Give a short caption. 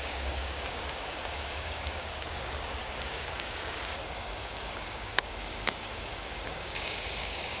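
Open wood fire crackling and hissing under food cooking over it, first steaks on a grill grate.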